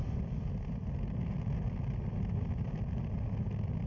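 1996 Honda Transalp's V-twin engine running steadily at road speed, mixed with wind and tyre rumble on the handlebar camera's microphone.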